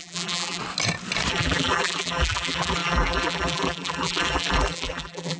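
A yellow padded mailer envelope being torn open and crinkling as it is handled, with irregular rustles and a few sharp crackles, while a cardboard box is pulled out of it.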